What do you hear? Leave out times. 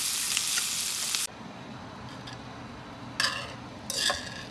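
Sliced smoked duck, onion and green onion sizzling in a frying pan while being stirred and tossed with tongs.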